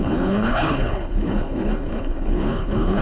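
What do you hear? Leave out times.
Suzuki RM small two-stroke dirt bike engine revving up and down again and again as it is ridden in snow.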